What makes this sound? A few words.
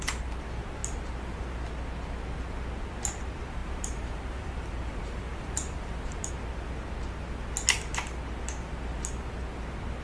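computer mouse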